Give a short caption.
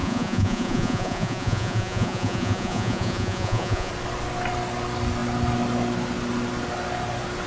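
Steady hiss and low hum of a quiet church broadcast's background.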